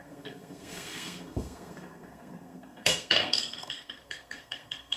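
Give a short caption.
Glass marbles rolling and clacking through a wooden Cuboro marble run.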